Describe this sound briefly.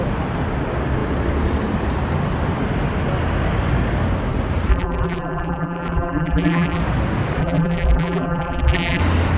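Urban road traffic: car engines running in slow traffic and vehicles driving past.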